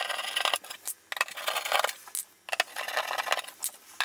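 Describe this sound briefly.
Screwdriver turning Pozidriv screws out of an aluminium case lid.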